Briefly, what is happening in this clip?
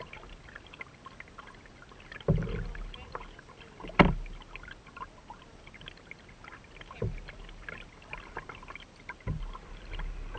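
A canoe being paddled through choppy lake water: small waves splash and slap against the hull.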